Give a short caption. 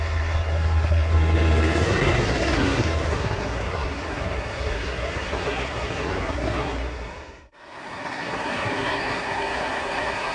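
Class 92 electric locomotive 92017 approaching and passing at speed with a long intermodal container train.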